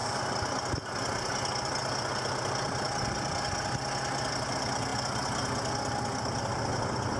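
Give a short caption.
Heavy-truck diesel engine idling steadily, with a thin steady whine above the engine's low drone.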